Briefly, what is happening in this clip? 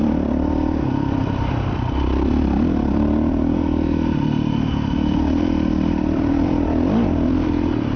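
Dirt bike engine running while being ridden, the revs rising and falling again and again.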